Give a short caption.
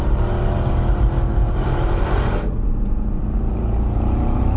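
The twin-turbo V8 of a 2025 Mercedes-AMG GT 63 Pro running hard under acceleration.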